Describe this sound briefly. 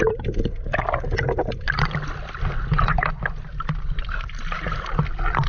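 Muffled underwater sound around a diver's camera: gurgling bubbles and water movement, with many sharp clicks and knocks over a steady low rumble.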